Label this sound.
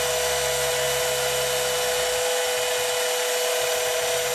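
CNC router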